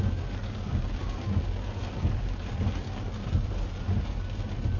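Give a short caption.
Rain pattering on a car's windshield and roof, heard from inside the cabin, over a low steady hum.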